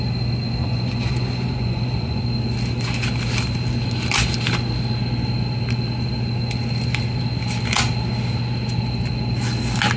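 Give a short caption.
A knife slitting open a plastic bubble mailer: faint scraping and crinkling.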